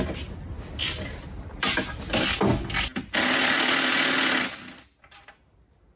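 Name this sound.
cordless ratchet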